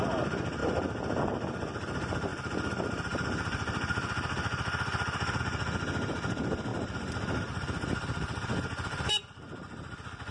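Husqvarna Svartpilen 401's single-cylinder engine idling with a steady, even pulse. About nine seconds in, a click is followed by the engine sound dropping away sharply, and it comes back up within a second or two.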